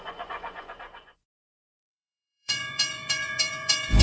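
Large-scale model train running past, its wheels clicking rapidly over the rail joints, fading out about a second in. After a silent gap, a railroad-crossing bell starts ringing, about three strikes a second.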